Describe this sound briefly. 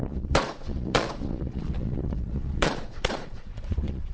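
Four gunshots fired in two quick pairs.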